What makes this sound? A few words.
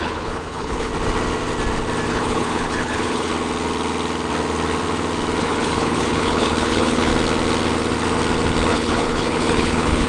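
engine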